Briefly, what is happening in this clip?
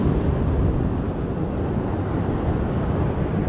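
Sea surf breaking and washing against the rocks of a jetty, with wind on the microphone.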